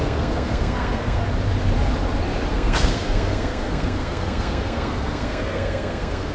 Ascolto il tuo cuore, città, I listen to your heart, city, Chapter CXXXII - Far soundwalk and soundtraintrip with break
"Far soundwalk and soundtraintrip with break in the time of COVID19" Soundwalk
Chapter CXXII of Ascolto il tuo cuore, città. I listen to your heart, city
Thursday, September 24th, 2020. Walk + traintrip to a far destination; five months and thiteen days after the first soundwalk (March 10th) during the night of closure by the law of all the public places due to the epidemic of COVID19.
This path is part of a train round trip to Cuneo: I have recorded only the walk from my home to Porta Nuova rail station and the train line to Lingotto Station. This on both outward and return
Round trip where the two audio files are joined in a single file separated by a silence of 7 seconds.
first path: beginning at 7:00 a.m. end at 7:31 a.m., duration 30’53”
second path: beginning at 4:25 p.m. end al 5:02 p.m., duration 26’37”
Total duration of recording 00:56:37
As binaural recording is suggested headphones listening.